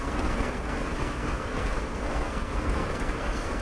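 Yamaha Ténéré 700's parallel-twin engine running steadily while riding on loose dirt and sand, with heavy wind rumble on the microphone.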